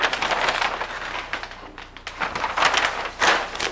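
A large sheet of flip-chart paper rustling and crinkling as it is lifted and turned over the top of the pad. It comes as a run of crackly rustles, loudest near the end.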